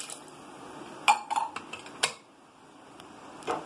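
Water poured from a glass into an aluminium pressure cooker, a faint steady splash for about the first second. Then several sharp metallic clinks of steel utensils against the cooker and plate, with one more knock near the end.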